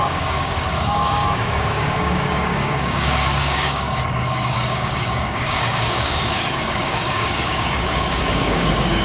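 Huina remote-control excavator's electric motors and gearboxes running with a rasping grind as the boom and bucket move, briefly stopping twice near the middle.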